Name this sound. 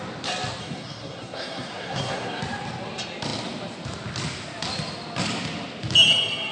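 whistle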